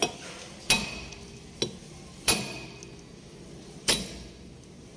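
Steel breaker bar struck against a rusted rear brake drum of a Mazda 323 Familia to knock the drum loose from the hub, where dirt holds it tight. Three hard metallic blows land about a second and a half apart, with two lighter knocks between them, and each blow rings briefly.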